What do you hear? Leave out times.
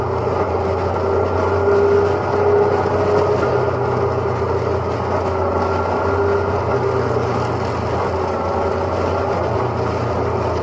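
Motorcycle cruising at highway speed, heard from a camera mounted on the bike: a steady engine drone with wind and road noise, its pitch shifting a little now and then.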